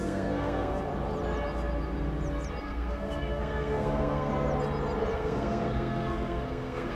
funeral inside of the church and sound of the winter landscape around.